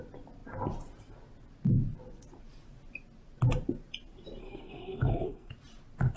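About five faint, scattered clicks and taps from operating a computer, a few seconds apart, with near silence between them.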